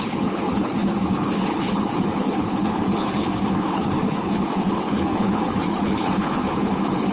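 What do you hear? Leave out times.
Lift-type concrete mixer machine running.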